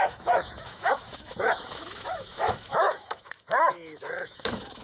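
German shepherd barking repeatedly at a helper hidden in a training hide, a short bark about every half second, the loudest two about two and a half and three and a half seconds in.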